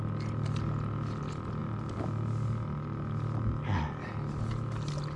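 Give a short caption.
Minn Kota Endura electric trolling motor running with a steady hum.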